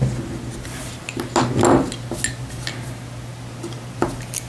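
Faber-Castell Polychromos coloured pencils and a pencil extender clicking and clinking against each other and the table as pencils are put down and picked up: a string of sharp clicks, the loudest about one and a half seconds in.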